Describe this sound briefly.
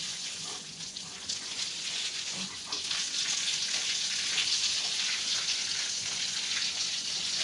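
A jet of water spraying with a steady hiss and pattering onto wet concrete and a German Shepherd snapping at it, with scattered small clicks and splashes.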